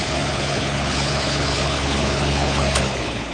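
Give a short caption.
A 2002 Patton U2-1487 high-velocity floor fan running at speed: a steady electric motor hum under a rush of moving air.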